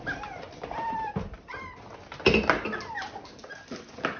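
Eight-week-old puppies whining and whimpering in a wire crate, a string of short, high, wavering cries with a louder, sharper one about two and a half seconds in. It is the distress of being shut away from their mother at weaning.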